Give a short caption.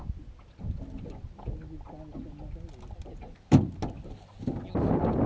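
Wind on the microphone and water against a small fishing boat.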